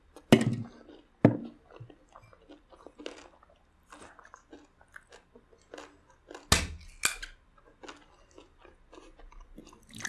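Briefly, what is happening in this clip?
Close-up crunching and chewing of fried chicken with a crisp crumb coating, many short sharp crunches.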